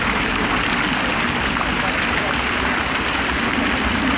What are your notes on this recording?
Fontanna Mariensztacka, Ulica Marjensztat, Garbarska, Warszawa